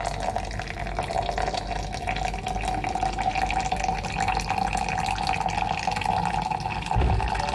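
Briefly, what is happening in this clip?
Hot water, about 92 °C, poured in a thin stream from a gooseneck kettle into an AeroPress over ground coffee, a steady trickle with a ringing tone as the chamber fills.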